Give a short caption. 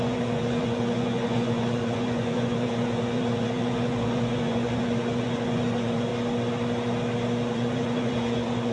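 Electric fan running steadily: a constant whir of moving air with an even motor hum underneath.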